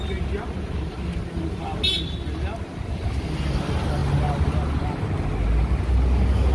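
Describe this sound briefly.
Street traffic heard from a moving horse-drawn carriage.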